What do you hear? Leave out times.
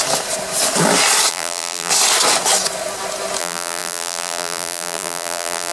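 Fabric of a backpack rustling in three short bursts as it is pulled shut around a carcass, with a small tick later on.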